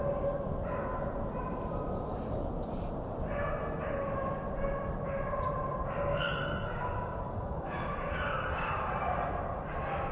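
A pack of rabbit hounds baying on a rabbit's trail, several voices overlapping in drawn-out calls. Short high chirps sound over them.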